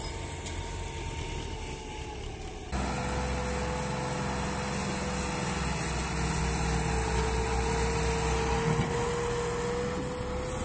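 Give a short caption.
Massey Ferguson 260 tractor's three-cylinder diesel engine running hard, pulling a loaded sugarcane trolley, with a steady whine over the engine.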